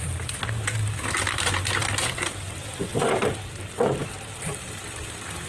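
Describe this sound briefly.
Chicken adobo sizzling and simmering faintly in a frying pan.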